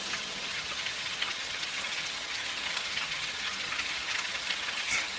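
Vegetables and cooked basmati rice frying in a wok: a steady sizzling hiss with scattered small crackles.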